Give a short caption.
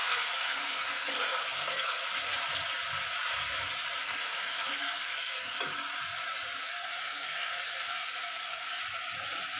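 Onion-and-spice masala sizzling steadily in hot oil in an iron karahi, being fried down until the oil separates.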